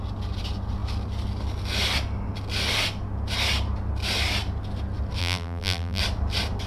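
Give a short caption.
Sandpaper rubbed lightly by hand over soft polyurethane foam to rough and smooth its surface. The short, raspy strokes come in runs with short pauses between them.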